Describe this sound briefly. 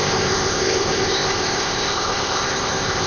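Cordless drill running continuously at a steady speed, spinning a homemade wooden centrifuge rotor, with a steady motor whine.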